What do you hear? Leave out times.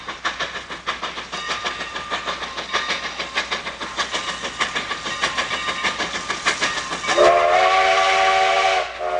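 Steam train running, a dense rhythmic rattle and clack of wheels on the rails.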